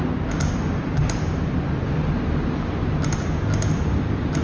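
A few faint, sparse computer mouse clicks, about five, over a low steady hum. The loudest, about a second in, has a slight thud.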